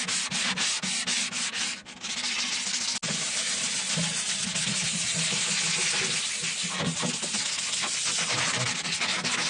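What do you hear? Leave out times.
A 220-grit sanding sponge rubbed by hand over the steel lid of a Traeger pellet grill in back-and-forth strokes, scuffing off rust and old finish before high-heat paint.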